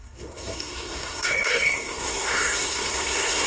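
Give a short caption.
Chopped tomatoes hitting hot oil and fried onion, ginger and garlic paste in an aluminium pot.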